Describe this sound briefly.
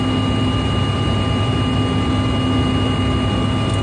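Steady jet-airliner cabin noise in flight: a loud, unbroken drone of the engines and rushing air, with a few faint steady whining tones above it.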